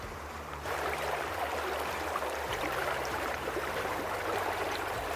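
Shallow mountain river rushing over a stony bed, a steady rush that grows louder about half a second in.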